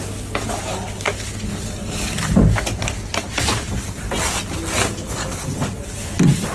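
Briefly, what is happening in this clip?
Plastic-gloved hands and a thin white backlight sheet rustling and crinkling as a laptop LCD panel's layers are handled, with scattered light clicks and taps.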